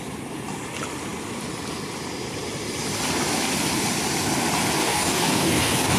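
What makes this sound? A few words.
ocean surf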